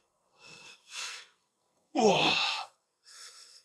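A man breathing hard in short huffs, with one louder grunt falling in pitch about two seconds in.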